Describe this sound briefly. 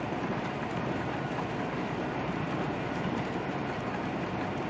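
Steady road noise inside a semi truck's cab at cruising speed on wet pavement: the engine's drone under the hiss of tyres on the wet road, unchanging throughout.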